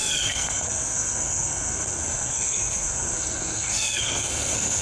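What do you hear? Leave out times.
Steady, high-pitched chorus of crickets.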